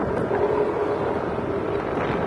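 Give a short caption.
A motorcycle's engine running steadily while riding, with wind rushing over the microphone.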